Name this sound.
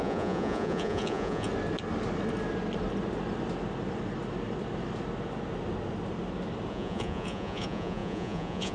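truck engine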